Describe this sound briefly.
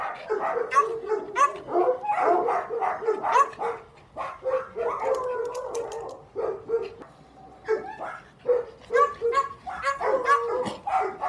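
Several small dogs yapping and barking in quick, short, high calls, excited for treats.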